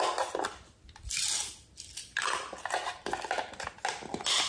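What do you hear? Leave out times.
Small plastic containers being handled and tipped, and sequins and glitter shaken out of a plastic cup onto slime in a glass tray. It comes as a string of irregular crinkly, rustling bursts with short pauses between them and now and then a light tap.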